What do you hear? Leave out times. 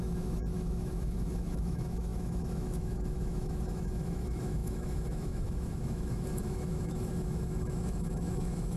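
Inside the cabin of a Boeing 717, its rear-mounted Rolls-Royce BR715 turbofans running at low power while the jet taxis. The sound is a loud, steady low hum with a thin high whine that slowly rises in pitch.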